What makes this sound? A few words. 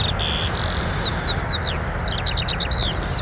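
birds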